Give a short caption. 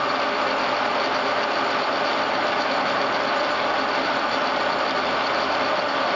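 Vintage Kunming milling machine running, its face-milling cutter cutting across a metal block as the table is wound through by hand: a steady mechanical din with a held high whine.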